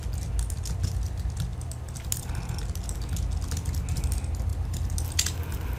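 Computer keyboard typing: a quick, uneven run of faint keystrokes as a sentence is typed out.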